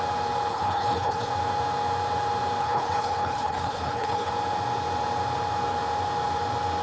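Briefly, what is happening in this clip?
Hot-air blower and fans of a Zhuomao ZM-R5860C BGA rework station running during chip removal: a steady rush of air with a high fan whine.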